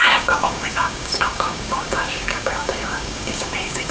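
A woman whispering faintly in short breathy bursts, without any voiced speech.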